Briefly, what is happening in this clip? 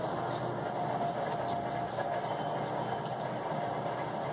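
Steady mechanical running noise, like a motor, with a faint wavering whine over it.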